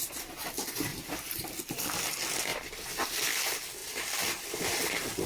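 Plastic bubble wrap being pulled and unwrapped by hand, an irregular run of crinkling and crackling with one louder crackle a little over halfway.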